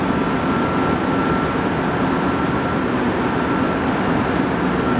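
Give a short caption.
Montreal Metro train standing at the station platform.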